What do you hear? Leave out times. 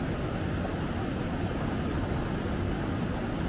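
River water rushing over rocks and small rapids, a steady rush.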